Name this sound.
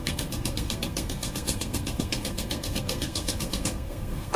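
sifter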